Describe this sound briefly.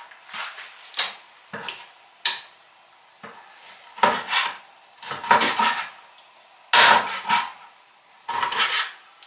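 Chinese cleaver slicing raw pork liver on a cutting board.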